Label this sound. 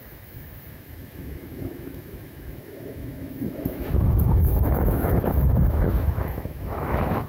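bat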